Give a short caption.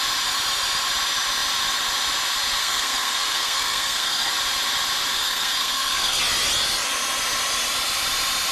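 Air-acetylene brazing torch flame hissing steadily on a copper refrigerant line joint.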